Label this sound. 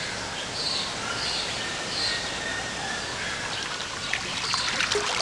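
water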